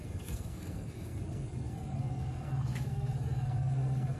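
A motor vehicle's engine running nearby as a steady low drone, growing louder a little over halfway in, with a couple of faint clicks.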